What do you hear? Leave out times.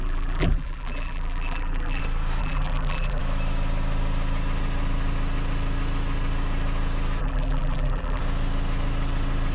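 Warm Mazda Skyactiv-G direct-injection four-cylinder petrol engine idling steadily, the normal warm-idle sound.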